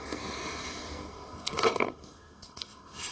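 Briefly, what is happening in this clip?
Phone handling noise: faint room hiss.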